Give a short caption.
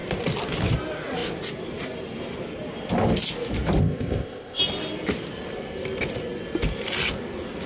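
Irregular knocks and rustling from cardboard boxes and spools of kite string being handled and shifted.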